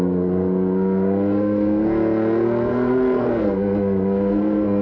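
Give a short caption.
Exhaust note of a 2018 Ford Raptor's twin-turbo 3.5-litre EcoBoost V6 through a Corsa Xtreme exhaust under way, the pitch rising and falling with throttle and gear changes.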